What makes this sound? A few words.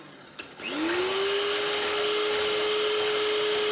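hand mixer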